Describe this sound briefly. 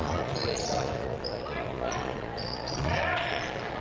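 Live basketball game in a gym: a basketball dribbled and bouncing on a hardwood court in short sharp knocks, mixed with players' and spectators' voices calling out, all echoing in the large hall.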